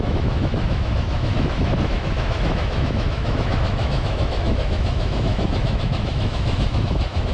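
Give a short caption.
Reading and Northern excursion train rolling steadily along the track, its wheels clacking over the rails.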